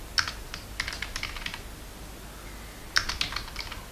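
Typing on a computer keyboard: quick runs of keystroke clicks, with a pause of about a second midway before a last run of keys.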